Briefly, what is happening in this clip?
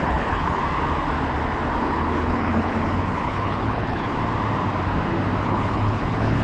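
Road traffic going by steadily.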